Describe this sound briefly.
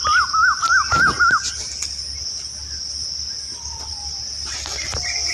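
Steady high-pitched insect drone, like crickets, in an orchard, with bird calls over it.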